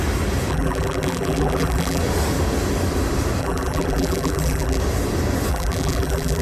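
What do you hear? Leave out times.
Freight car rolling along the track, heard from on board.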